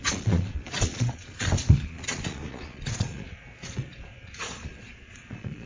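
Footsteps on a bare hard floor, about two a second, each a short knock with a gritty scuff, a little softer in the second half.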